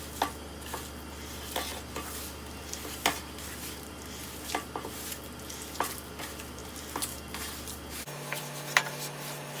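Hands kneading bread dough in a round metal pan: faint, irregular light taps and knocks of hands and dough against the pan, about one a second. A steady low hum runs underneath and changes pitch about seven and a half seconds in.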